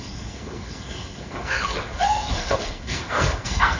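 A dog gives a short, faint whine about two seconds in, followed by a few soft knocks near the end.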